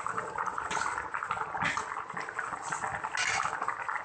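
Eggplant, tomato and chilli simmering and bubbling in a steel kadai while a steel ladle stirs it, scraping and clinking against the pan. One louder clink of the ladle comes about three and a half seconds in.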